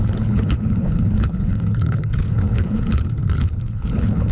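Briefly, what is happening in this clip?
Voodoo Bizango hardtail mountain bike ridden fast over a dirt jump trail: steady rushing of air and tyres rolling on packed dirt, with frequent sharp rattles and clacks from the bike over bumps and landings.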